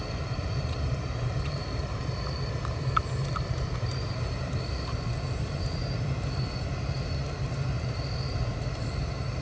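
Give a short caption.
Steady low rumble of background noise, with a faint, steady high whine above it and a few faint clicks.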